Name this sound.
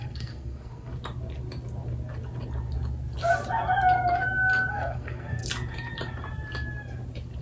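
rooster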